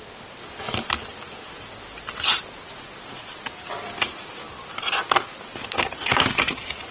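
Pages of a cardboard board book being handled and turned. There are scattered soft rustles and light taps, sparse at first and busiest a little before the end.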